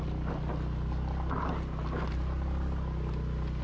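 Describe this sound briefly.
Motor scooter's small engine running steadily as it is ridden up a rough, rocky dirt track, with scattered knocks and rattles from the bumps.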